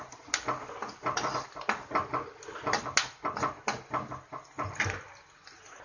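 A spoon scraping and knocking against a pan as chopped onions and green chillies are stirred while they fry. The strokes are quick and irregular and die away about five seconds in.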